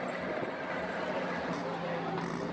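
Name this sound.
off-road vehicle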